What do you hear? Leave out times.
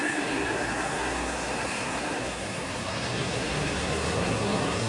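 Heavy diesel coach-bus engines working up a steep climb, the engine note rising and falling.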